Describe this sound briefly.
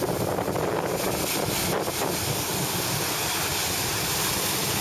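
Small waves breaking and washing through the shallows, with wind buffeting the microphone in gusts.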